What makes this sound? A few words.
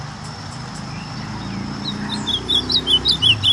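songbird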